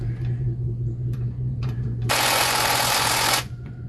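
Milwaukee cordless power tool running in one burst of about a second and a half, starting a little past halfway and cutting off suddenly, as it backs out a bolt on the AC compressor. A steady low hum sits underneath.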